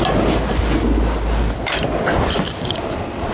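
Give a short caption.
Irregular small metallic clicks and clinks from a hand-turned thread-insert tool being screwed through a stainless steel thread insert in a cast iron casting.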